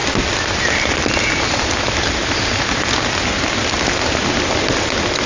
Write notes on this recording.
A constant rain is falling since this morning. All is wet everywhere. In the forest, birds are going to sleep, it's quite late now. The rain is falling on maple leaves. Water tricle everywhere.